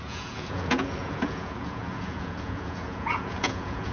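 One-handed slingshot shooting: two sharp snaps, about a second in and again near the end, over a steady low rumble.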